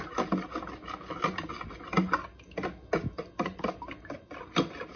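Wire whisk beating thin milk-and-egg pancake batter in a plastic bowl: a quick, irregular run of clicks and splashes, several a second, as the wires strike the bowl.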